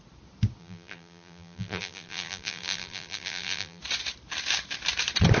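Rapid plastic clicking and clattering of a 3x3 speedcube being turned at full speed, a run of almost four seconds that is the 3.82-second solve, ending in a deep thump as the hands slap down on the timer.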